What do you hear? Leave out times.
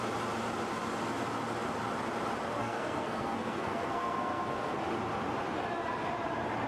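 Osaka Metro Midosuji Line subway train pulling out of an underground station.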